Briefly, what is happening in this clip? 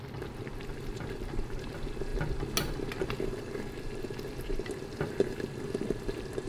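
Chicken cacciatore simmering and sizzling steadily in tomato sauce in a cast-iron skillet, with a few light clicks of a spoon on the pan.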